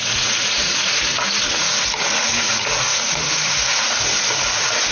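A wooden spoon stirring thick, thickening green-corn angu in a heavy aluminium pot, over a steady sizzling hiss of cooking. The mash is starting to set and stick at the bottom of the pot.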